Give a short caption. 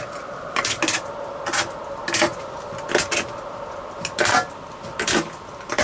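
Short screws being driven by hand to fix metal drawer runners to a particleboard cabinet side.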